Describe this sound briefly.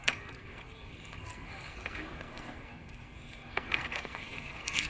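A metal spoon stirring a thick, simmering carrot and rice kheer in a large aluminium pot, with occasional sharp clinks of the spoon against the pot's rim and sides.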